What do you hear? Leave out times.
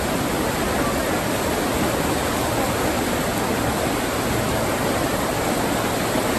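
Fast river rapids rushing steadily over rocks, a constant even roar of whitewater.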